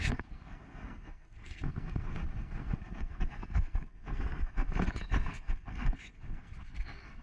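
Wind buffeting and rubbing noise on a chest-mounted action camera's microphone as the wearer moves about, a steady low rumble broken by irregular sharp knocks.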